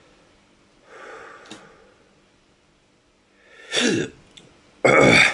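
A man's voice: a soft sigh, then two loud, harsh breaths about a second apart, the second the louder. They are his reaction to the burn of a freshly eaten Trinidad Moruga Scorpion chilli pepper.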